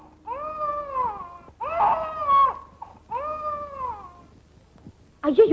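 Women wailing: three drawn-out high cries, each rising and then falling, then a louder, quickly wavering wail starting near the end.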